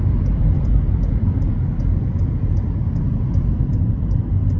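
Steady low road and engine rumble inside a moving car, with a faint, even ticking of about two or three ticks a second from the car's turn indicator.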